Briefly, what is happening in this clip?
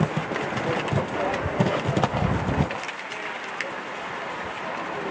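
Show-jumping horse cantering on grass, its hoofbeats thudding in a quick rhythm.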